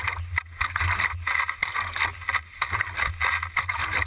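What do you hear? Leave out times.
Water rushing and splashing around a stand-up paddle and race board, heard from a camera on the paddle shaft.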